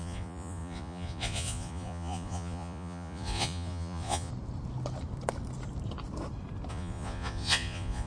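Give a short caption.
Wild boar chewing and crunching nuts: irregular sharp cracks, sometimes two or three in quick succession, over a steady low rumble.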